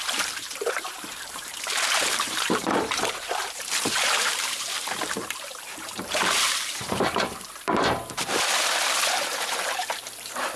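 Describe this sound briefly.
Water splashing and sloshing in a series of short, uneven strokes.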